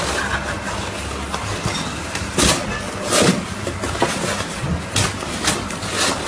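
Cats scuffling and pouncing in a cardboard box: a handful of irregular knocks and thumps against the cardboard, the loudest about two and a half seconds in, over a steady background hiss.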